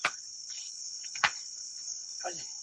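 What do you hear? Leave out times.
Steady high-pitched insect chorus, with a few sharp clicks or knocks over it.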